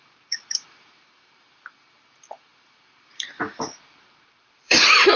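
A person's faint mouth clicks and soft mouth noises during a pause in speech. Near the end comes a loud, breathy vocal burst of about half a second, then a shorter one.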